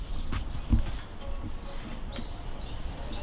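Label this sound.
bird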